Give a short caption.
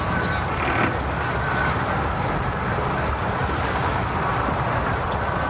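Steady low rumble of idling vehicle engines at a boat ramp, with faint higher tones and a few light knocks.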